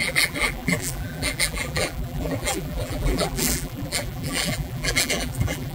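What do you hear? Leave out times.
Black Sharpie marker writing letters on vellum paper: faint, short strokes of the felt tip on the paper.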